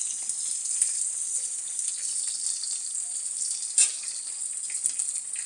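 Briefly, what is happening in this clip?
Green chillies sizzling as they fry in hot oil in a metal kadhai, with a steady hiss. A metal spoon stirring them scrapes and knocks against the pan now and then, in short sharp clicks.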